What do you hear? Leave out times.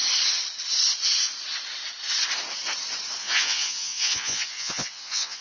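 Compressed-air blow gun blasting a jet of air over a plastic air-filter cover to blow the dust off it.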